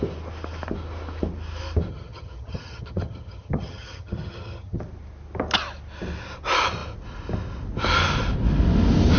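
A frightened man panting and gasping, the breaths loudest a little past halfway, over a low steady hum and soft knocks about twice a second. A rushing noise swells near the end.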